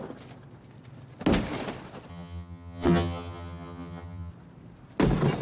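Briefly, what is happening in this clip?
Four heavy blows smash a Ford Thunderbird's glass, each a sudden crash trailing into the crackle and tinkle of breaking glass.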